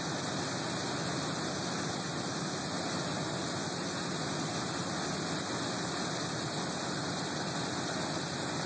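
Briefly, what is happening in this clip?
Boeing B-17 Flying Fortress's Wright R-1820 Cyclone radial engines idling steadily, propellers turning.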